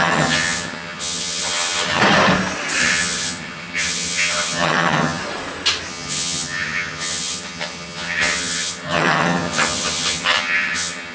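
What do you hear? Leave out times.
Compressed-air spray gun hissing as it sprays glaze over a painted cabinet door.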